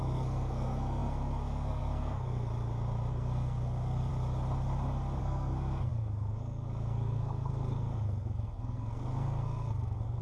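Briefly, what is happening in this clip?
A Polaris Sportsman 500 ATV's single-cylinder four-stroke engine running as the quad is ridden. The engine speed dips and climbs again several times along the way.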